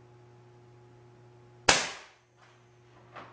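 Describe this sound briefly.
Homemade .177 smooth-bore air gun.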